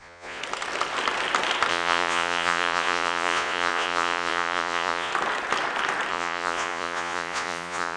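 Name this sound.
applause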